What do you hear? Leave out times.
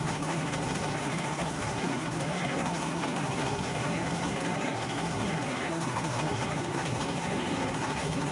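Big-tyred lifted mud truck engines running steadily while the trucks wade through deep muddy water.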